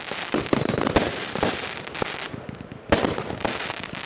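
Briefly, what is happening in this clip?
A 35-shot, 19 mm consumer fireworks cake firing.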